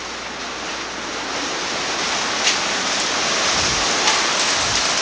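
Strong tornado winds blowing across the microphone: a dense, steady rush that grows louder, with a couple of faint sharp ticks.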